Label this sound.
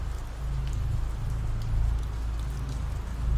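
rain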